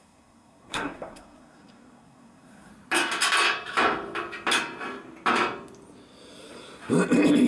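A beer bottle's crown cap coming off with a short hiss of escaping gas right at the start. Then a scattering of clicks, knocks and clatter as the cap, bottle and a glass are handled on a table, loudest near the end.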